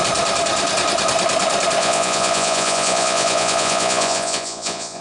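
CNY E960 computerized sewing and embroidery machine stitching an automatic buttonhole with a rapid, steady run of needle strokes. It slows and stops just before the end as the buttonhole is finished.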